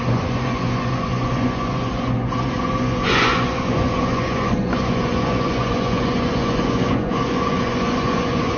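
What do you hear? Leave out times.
Roland Soljet Pro III XC-540 54-inch eco-solvent inkjet printer/cutter printing.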